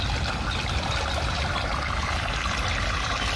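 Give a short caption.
Irrigation water running steadily from a pipe into a vegetable bed, a faint trickling flow over a low rumble.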